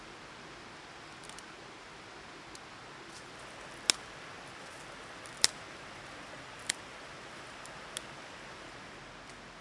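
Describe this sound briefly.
Steady rushing of a river, with about six sharp snaps of dry twigs being broken for kindling.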